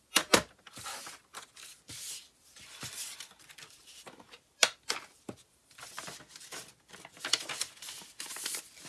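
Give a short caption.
Scissors snipping through scrapbook paper in irregular cuts, mixed with paper rustling and handling and a few sharp clicks.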